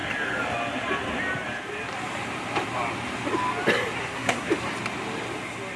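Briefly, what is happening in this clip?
Indistinct background voices over a steady rumble.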